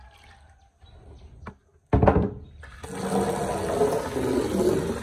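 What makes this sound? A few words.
running water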